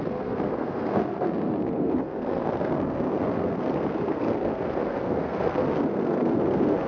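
Steady rush of airflow over the onboard camera microphone of a 3-metre Ka 8b radio-controlled model glider in flight, with no engine tone.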